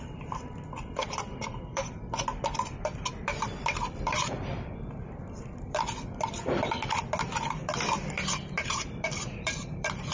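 Steel spoon scraping and clinking against the inside of a stainless steel mixer-grinder jar, scooping out wet ground spice paste in irregular taps, with a short pause about halfway through.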